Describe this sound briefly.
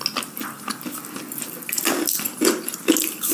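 Close-miked ASMR eating.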